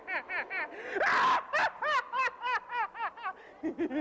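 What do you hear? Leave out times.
A person's high-pitched laugh: a long, fast string of ha-ha syllables, each rising and falling in pitch.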